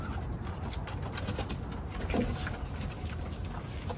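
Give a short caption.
Backyard hens calling.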